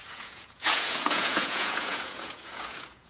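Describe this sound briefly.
Ice cubes crunching and clattering under a husky as it rolls and wriggles in a plastic pool full of ice. It comes in several bursts.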